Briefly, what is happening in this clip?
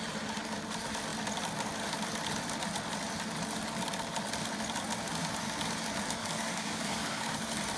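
Dazzini TCI260VH chain saw machine running steadily as its bar and chain cut a slot through sandy ground.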